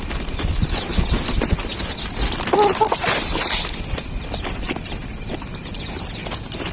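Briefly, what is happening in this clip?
Chickens foraging in dry leaves: a rooster pecking and scratching, with the dry leaves rustling and crackling in three spells and short clucks now and then.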